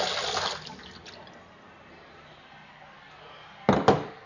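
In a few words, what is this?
water tap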